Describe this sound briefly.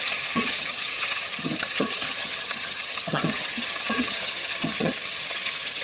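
Chicken pieces frying in a pot with a steady, dense sizzle.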